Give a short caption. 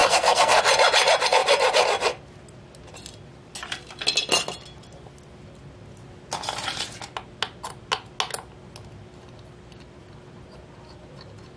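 A hacksaw cuts through a small white plastic bracket held against a wooden block.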